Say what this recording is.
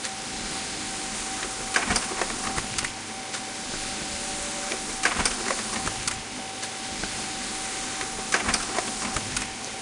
Printer - Laser
Laser jet printer: Print multiple pages.
print, machine, laser-jet-printer, laser-jet